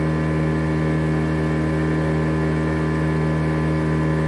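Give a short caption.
A small boat's motor running steadily at cruising speed, holding one even pitch with no change in speed.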